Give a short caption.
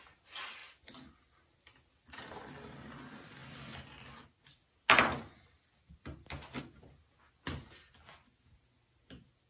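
A knife scraping through a soft clay slab as it is cut around a bowl, in a few stretches of dragging noise.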